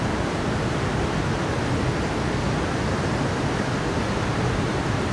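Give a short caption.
Flowing water rushing steadily: an even, unbroken wash of noise, heaviest in the low end.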